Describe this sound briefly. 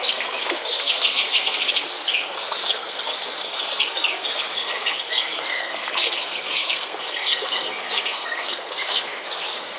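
Nature ambience: many small birds chirping and trilling over a soft, steady rush like running water, with a faint fast ticking high up.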